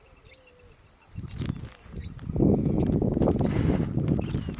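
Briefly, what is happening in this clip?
Lionesses feeding on a wildebeest carcass.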